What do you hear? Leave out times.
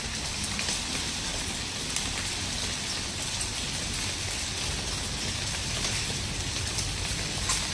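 Steady outdoor noise like light rain falling: an even hiss with scattered light ticks over a low rumble.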